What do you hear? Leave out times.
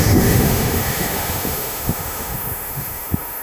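Passenger train running past on the rails.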